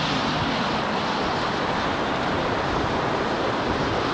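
Steady roar of a Boeing 757-200's Rolls-Royce RB211 jet engines as the airliner rolls out and slows down the runway after touchdown.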